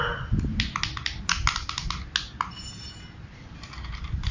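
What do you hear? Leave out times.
Plastic buttons on a toy RC car's handheld remote control clicking in a quick run of about ten presses, after a brief rustle of handling.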